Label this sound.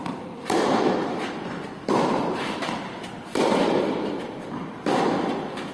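tennis racquet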